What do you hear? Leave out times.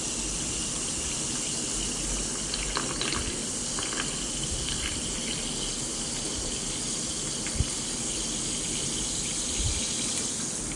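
Sparkling water poured in a steady stream into a glass of fruit slices, splashing and fizzing.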